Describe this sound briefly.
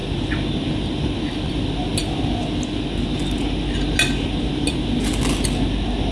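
Knife and fork clinking and scraping on ceramic plates, a few scattered clinks.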